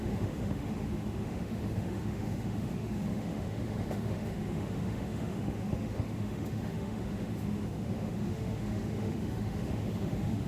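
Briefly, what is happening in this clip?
Boeing 777 cabin noise while taxiing: the engines' steady low drone at taxi power over the rumble of the ground roll, heard from a window seat over the wing.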